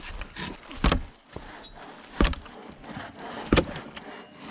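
Crosscut saw rasping through a large log, with three sharp knocks a little over a second apart.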